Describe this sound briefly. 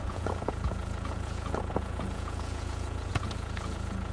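Tractor engine idling with a steady low drone, with scattered sharp clicks and knocks over it.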